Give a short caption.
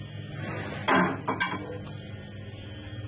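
Kitchen clatter as food is served from a frying pan: a few sharp taps and scrapes of a utensil against the metal pan.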